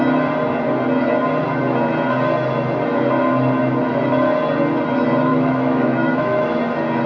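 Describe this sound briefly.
Church bells of St Peter's Basilica pealing, many bells' tones overlapping in one continuous ringing.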